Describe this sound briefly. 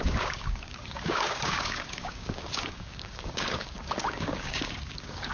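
Footsteps in rubber work boots wading through shallow creek water and mud: irregular splashing and sloshing steps, with a few sharp knocks among them.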